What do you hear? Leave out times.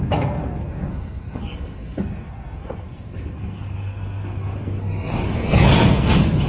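Freight train of covered hopper cars rolling past at close range: a steady low rumble of steel wheels on rail, with scattered clicks and clacks as the wheels pass over the track.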